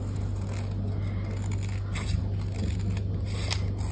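Scissors cutting a strip of patterned paper, a run of faint snips in the second half, over a steady low hum.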